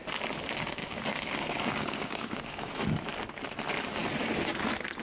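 Wrapping paper and a gift bag crinkling and rustling as wrapped presents are handled, a continuous crackle of many small ticks.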